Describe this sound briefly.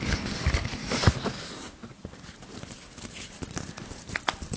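ASMR hand and paper sounds close to the microphone.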